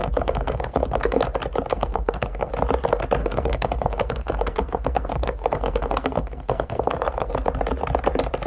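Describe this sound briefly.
Typing on an FL-ESPORTS OG-series retro mechanical keyboard with a plastic case.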